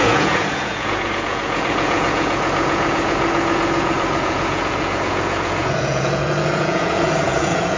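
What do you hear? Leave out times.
Case MX135 tractor's diesel engine running as the tractor drives along.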